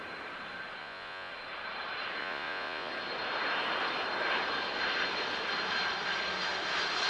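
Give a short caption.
Jet engines of a four-engine Boeing 747-400 freighter passing low overhead on landing approach.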